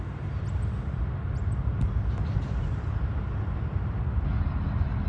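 TasRail TR-class diesel locomotive rumbling low and steadily as it approaches, growing gradually louder.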